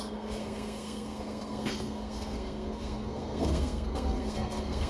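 Cabin noise of a moving double-decker bus: a steady drivetrain hum over road rumble, with small rattles. A louder jolt of rumbling and clatter comes about three and a half seconds in.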